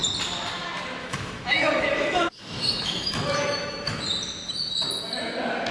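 A basketball dribbled and bouncing on a hardwood gym floor, with sharp repeated impacts and many short high squeaks from sneakers, all echoing in a large gym. The sound drops out briefly a little under two and a half seconds in.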